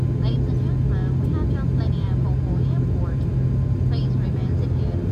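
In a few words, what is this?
turboprop engine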